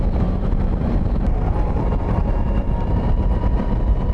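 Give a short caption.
Wind rushing over the microphone on a moving motorcycle, with the engine running steadily underneath.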